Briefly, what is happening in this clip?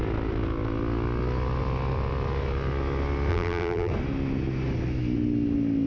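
Honda CRF250L's single-cylinder four-stroke engine under way, with its pitch climbing and falling again and again as the rider accelerates and backs off through the curves.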